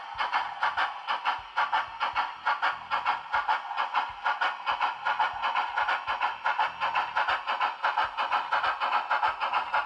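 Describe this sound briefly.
SoundTraxx Tsunami 2 sound decoder in an HO-scale Union Pacific articulated steam locomotive model, playing a rapid, even exhaust chuff through the model's speaker as the train runs, with the two sets of drivers' chuffs drifting in and out of sync.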